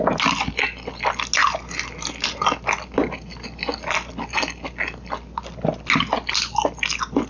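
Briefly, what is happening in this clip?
Close-miked chewing and crunching of a toasted bread sandwich filled with egg and shredded cabbage: a steady run of small crunches and wet mouth clicks, with a few longer, louder crunching bites.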